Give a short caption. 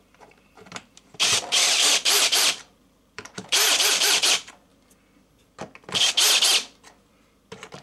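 Socket ratchet clicking as the bolts on a lawn tractor's transaxle case are run down and tightened with a 10 mm socket.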